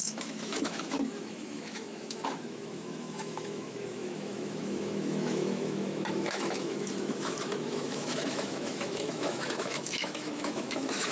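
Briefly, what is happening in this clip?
Clear plastic packaging bags crinkling and rustling as they are handled.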